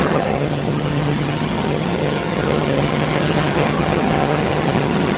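Steady roadside traffic noise, a continuous rumble of passing vehicles.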